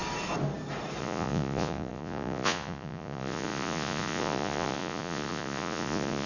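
Sawmill lumber-handling conveyors running: a steady mechanical rumble and rattle of chains and boards, with a sharp knock about two and a half seconds in. The sound cuts off abruptly near the end.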